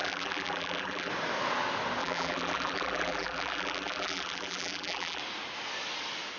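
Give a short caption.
Steam locomotive letting off steam.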